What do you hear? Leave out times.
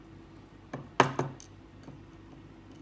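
Small metallic clicks and taps of steel tweezers and lock pins against a brass lock cylinder and a plastic pin tray.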